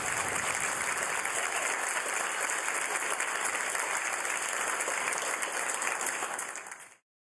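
Audience applause that fades out near the end.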